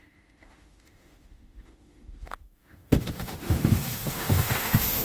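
A long cardboard box dragged out across a ribbed pickup bed floor: a loud scraping, crackling rush starting about two and a half seconds in and lasting roughly two seconds, then a couple of sharp knocks as it is set down.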